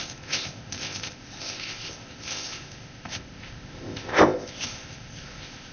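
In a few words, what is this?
spatula spreading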